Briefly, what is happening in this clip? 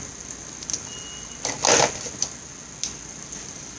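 Plastic pens and markers clattering and clicking against each other as they are picked out and handled.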